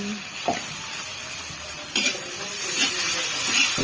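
Ginger and garlic sizzling in hot oil in a metal kadai, with a spatula stirring and clinking sharply against the pan a few times.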